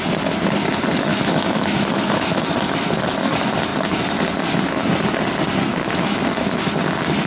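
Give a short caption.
Distilled water boiling hard inside a small electrically heated steam cell running at about 800 watts: a steady, dense crackle of bursting bubbles with steam rushing out.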